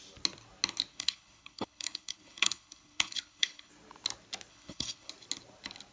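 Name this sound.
loom hook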